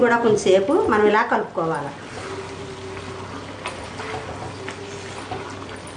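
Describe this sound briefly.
Chicken curry sizzling and bubbling in a clay pot, stirred with a ladle and a spatula as ground spice is mixed in.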